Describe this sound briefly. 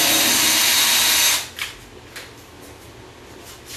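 Cordless drill boring pilot holes into an MDF drawer side for the drawer-slide screws. There are two steady runs.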